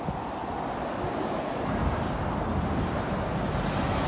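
Road traffic on a dual carriageway with an articulated lorry passing close below. Its low engine and tyre rumble builds steadily in the second half.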